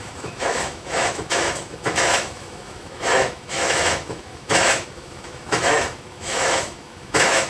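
Hands rubbing over skin and clothing in short, quiet swishes, repeated irregularly about once or twice a second: cross-fiber friction massage of the thigh's adductor muscles.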